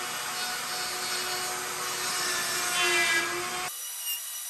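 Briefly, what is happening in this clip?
Large router cutting half-blind dovetails in a dovetail jig.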